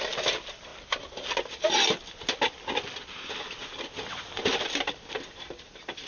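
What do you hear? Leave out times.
Thin titanium panels of a Pomoly T1 Mini folding wood stove clicking and clinking in irregular clusters as the stove is unfolded and slotted together by hand, with brief quiet pauses between handlings.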